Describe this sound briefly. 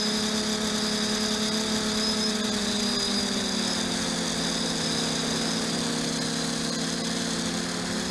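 Quadcopter's electric motors and propellers buzzing steadily in flight, heard from the onboard camera.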